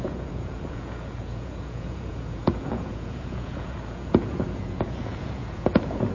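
Aerial fireworks bursting in a series of irregular, sharp bangs, with a few coming close together near the end.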